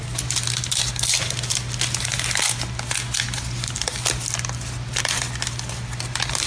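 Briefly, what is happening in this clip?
1986 Topps baseball cards and their paper wrapping being handled: an irregular run of crisp crinkles and flicks.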